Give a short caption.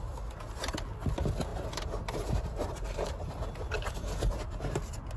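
Handling noise from the DSC Sport suspension controller being manoeuvred up into its mounting place: a few sharp knocks and scrapes of the finned controller case against its surroundings, over a low rumble of hands and cables moving.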